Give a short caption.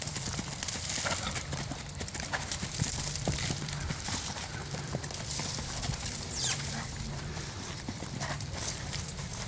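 Hoofbeats of a Tennessee Walking Horse gaiting on a dirt track: a quick, even run of clip-clops in the breed's four-beat walking gait.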